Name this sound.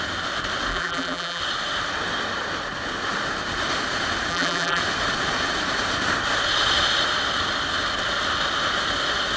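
motorcycle wind noise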